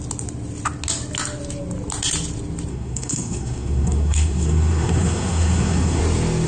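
Fluffy lotion slime, made from white glue and hand-body lotion, squeezed and kneaded in the hand, giving a run of sharp pops and clicks through the first half. A steady low hum comes in about three and a half seconds in.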